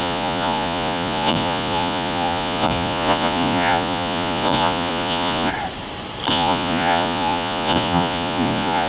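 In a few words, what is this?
pick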